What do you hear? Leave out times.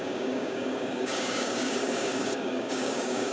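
Airbrush spraying paint in a run of short hissing bursts of uneven length with brief pauses between them, over a steady low hum.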